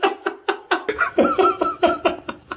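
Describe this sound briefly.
A man bursting into loud, hearty laughter: a drawn-out opening.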